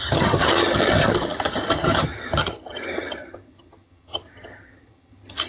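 A sticker seal being peeled off the tab of a cardboard pizza box, with the box handled: rustling and scraping for about two seconds, a sharp click, then a few faint ticks and one more click near the end.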